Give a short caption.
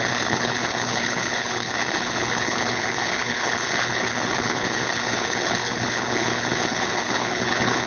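Flux-core wire welding arc from a 90-amp Chicago Electric wire welder, crackling steadily as a bead is laid.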